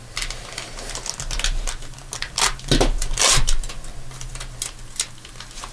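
Foil wrapper of a Panini Select UFC trading-card pack being torn open and crinkled by hand, a run of short crackles with the loudest about three seconds in.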